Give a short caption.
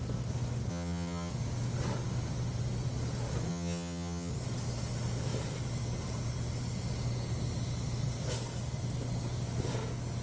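Hand-held hot-air plastic welder running steadily, its blower giving a constant hiss over a low hum, while it heats the lap seam of a PVC/TPO membrane patch. A few short clicks sound now and then.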